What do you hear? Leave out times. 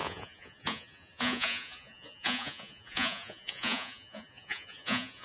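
Machete chopping at a bamboo stem.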